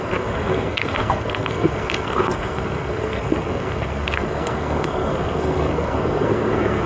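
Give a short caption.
Eating sounds: a metal spoon and fork clinking and scraping against a plate in irregular, sharp clicks, with chewing of fried rice and fried chicken between them.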